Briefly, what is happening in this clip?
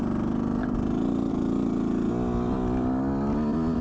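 Motocross bike engine revving hard, its pitch rising and falling as it accelerates and shifts.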